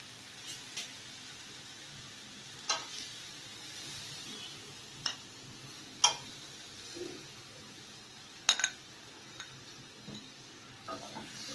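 Metal spatula scooping stir-fried vegetables out of a metal kadai, with a handful of sharp clinks and taps against the pan a second or two apart. A faint sizzle from the still-hot pan runs underneath.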